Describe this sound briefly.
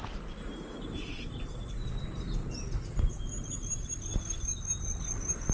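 Outdoor countryside ambience.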